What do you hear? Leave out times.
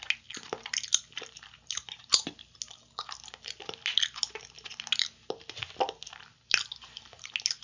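Close-miked chewing of a Japanese wagashi sweet, with many sharp mouth clicks throughout.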